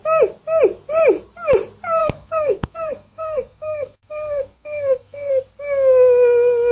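Alaskan malamute puppy howling: a quick string of about a dozen short yips, each dropping in pitch, then one long steady howl near the end.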